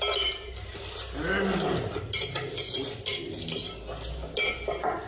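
A steel knife scraping and clinking against a sharpening stone in a series of short metallic strokes, with a short voice-like sound about one and a half seconds in.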